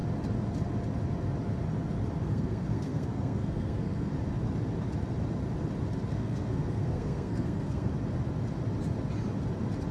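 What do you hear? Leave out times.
Steady jet engine and airflow noise in the cabin of a Boeing 787-9 climbing after takeoff, heard from a window seat beside the engine. It is a deep even rumble with hiss, and a faint whine comes and goes.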